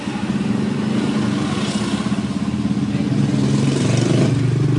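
A motor vehicle engine running steadily, its pitch dropping about four seconds in.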